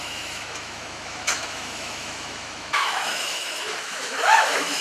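Fire engine idling with a steady low rumble and a single click about one and a half seconds in. About three seconds in the rumble stops and a quieter indoor sound follows, with a short breathy rise and fall near the end as the loudest moment.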